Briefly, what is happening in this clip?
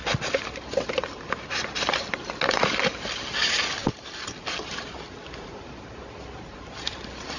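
Dry grass rustling and crackling as a small PVC-pipe trap is handled.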